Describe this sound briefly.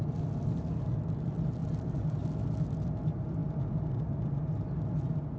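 Steady in-flight cabin noise of an Airbus A330-300: a loud, even low rumble of the engines and airflow heard from a passenger seat.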